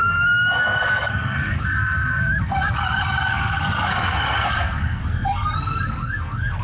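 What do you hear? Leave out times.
Police car sirens sounding as the vehicles pass, switching between patterns.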